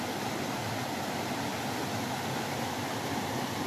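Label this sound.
rushing noise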